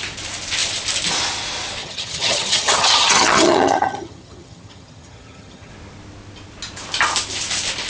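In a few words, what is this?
chains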